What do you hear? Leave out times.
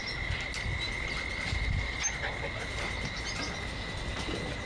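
A steady high-pitched whine holds one pitch throughout.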